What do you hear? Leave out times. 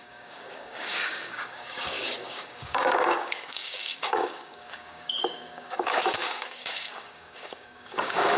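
Pine boards being handled on a saw table.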